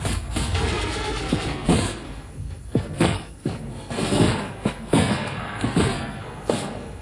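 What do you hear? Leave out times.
Assault-rifle gunfire.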